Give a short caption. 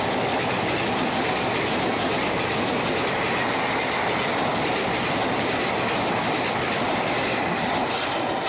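An express train hauled by a WAP-7 electric locomotive runs through a station at speed.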